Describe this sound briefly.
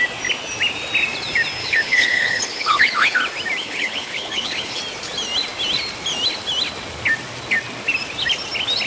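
Several wild birds chirping and calling at once: quick chirps and short whistled notes, some sliding down in pitch, over a steady rush of running water.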